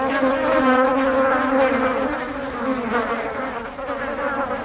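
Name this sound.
fly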